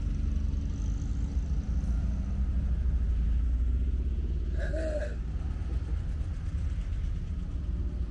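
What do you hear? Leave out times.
A line of classic Volkswagen Beetles driving past, their air-cooled flat-four engines rising and falling in pitch as each car goes by, over a steady low traffic rumble.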